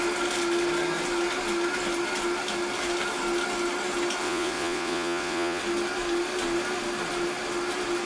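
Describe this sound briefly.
Vitamix blender motor running at a steady high speed, blending a thick cacao and water mix.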